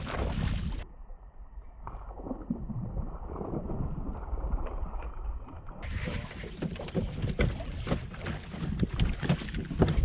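Wind buffeting the microphone aboard an open fishing boat: a steady low rumble with scattered small knocks, louder near the end.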